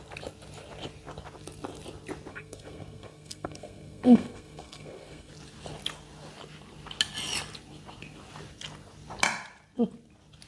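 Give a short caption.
Two people eating by hand from plates, with chewing and small clicks and scrapes of fingers and food against the plates. Short murmured 'hmm's of approval come a few times.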